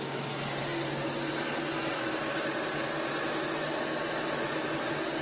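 Steady in-flight cockpit noise of a military training aircraft: engine and airflow drone with a low hum and a faint high whine, unchanging throughout.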